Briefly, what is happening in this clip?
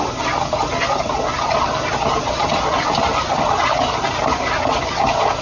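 A metal spoon stirring food in a metal cooking pot, with scattered clinks against the pot.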